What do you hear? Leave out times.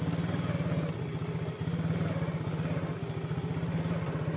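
Street traffic dominated by a steady engine drone, with a motorcycle engine prominent among the passing vehicles.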